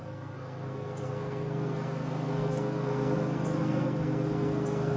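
A steady low motor hum that grows louder over the first couple of seconds and then holds, with faint high clicks about once a second.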